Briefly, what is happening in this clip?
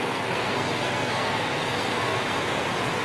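A heavy vehicle's engine idling steadily, with an even hiss over it.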